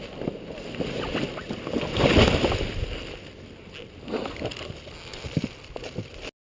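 Dirt bike and rider falling over into dry leaf litter and fallen branches: a rough crackling and rustling with many short knocks, loudest about two and a half seconds in. The sound cuts in and cuts off abruptly.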